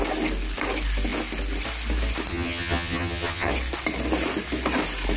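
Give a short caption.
Chopped onions sizzling in hot oil in a metal kadhai as a metal spatula stirs them, scraping and clicking irregularly against the pan.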